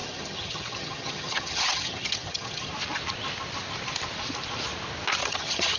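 Pages of a thick stack of printer paper being lifted and turned by hand, with short sharp rustles about one and a half seconds in and again near the end.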